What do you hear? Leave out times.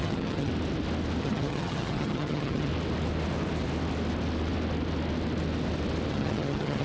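Wind rushing hard over a wing-mounted camera on a Cessna 152 in flight, with the steady low drone of its engine and propeller underneath, unchanging throughout.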